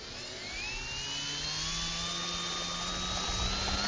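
Quadcopter motors with 15-inch wooden props spinning up while the craft sits on the ground: a whine of several tones that rises slowly in pitch and grows steadily louder.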